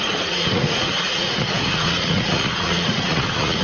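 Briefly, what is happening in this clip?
Electric hand mixer running steadily, its beaters whipping thick pancong batter with margarine just added: a constant motor hum with a high whine above it.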